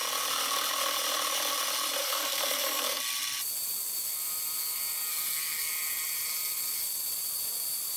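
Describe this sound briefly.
Mini-mill spindle running with an end mill taking light cuts around the rim of a brass gear blank in a dividing head: a steady mechanical whine with a tone that slowly falls.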